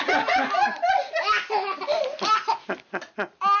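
A baby laughing hysterically, belly laughs in quick repeated bursts, with a high squeal near the end.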